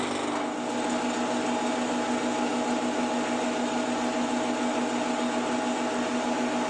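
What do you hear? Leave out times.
Milling machine running with its cutter taking a cut across a metal workpiece, a steady machine sound with a cluster of steady tones.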